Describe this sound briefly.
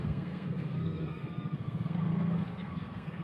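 Small motorcycle engine running as the bike rides slowly along.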